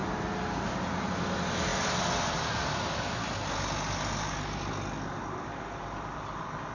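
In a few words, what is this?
excavator engine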